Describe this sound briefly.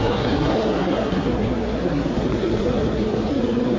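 Ocean surf breaking and washing up a sandy beach, a steady rush of foaming water that swells and eases as each wave comes in and draws back.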